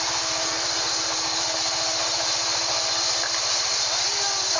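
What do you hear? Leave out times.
Sawmill band saw running and cutting through mahogany timber: a loud, steady hiss of the blade in the wood over a continuous machine hum.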